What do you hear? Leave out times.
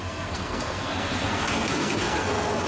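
Diesel-hauled passenger train passing close by.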